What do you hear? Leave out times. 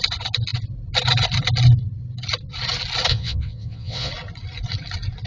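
Common myna shuffling about in its nest box, its body and feet scraping and rustling the dry grass and plastic nest lining in irregular bursts, over a faint steady low hum.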